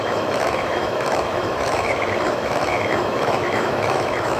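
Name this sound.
hand mixer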